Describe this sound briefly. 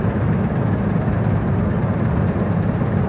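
Dashmesh 9100 self-propelled combine harvester running steadily under way, its diesel engine and threshing machinery making a loud, even, low-pitched noise heard from the open operator's platform.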